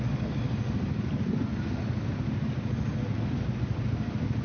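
Vehicle engines idling in stopped traffic: a steady low rumble with no revving.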